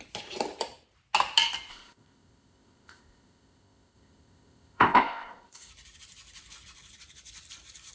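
Light clicks and taps of a small tin and bamboo scoop, one sharp knock about four and a half seconds in, then a bamboo matcha whisk (chasen) brushing rapidly and steadily against the bowl from about five and a half seconds in as the matcha is whisked.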